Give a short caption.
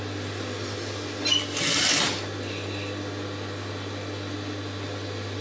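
Industrial lockstitch sewing machine stitching a blouse lining in four short runs, each starting with a click. A steady low hum continues underneath between the runs.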